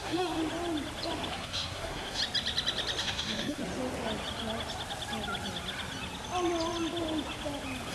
Tourists take a dip at the water hole - Recorded with a pair of DPA 4060s, Earthling Designs PSMP-1 custom preamps and an H4n.